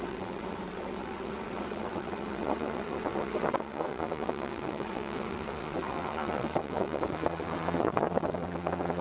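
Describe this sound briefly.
Armoured military vehicle driving, its engine running with a steady hum that grows louder.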